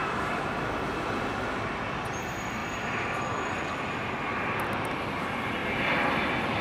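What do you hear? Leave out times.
Airbus A320-233 with IAE V2500 turbofans on final approach, gear down, passing low overhead.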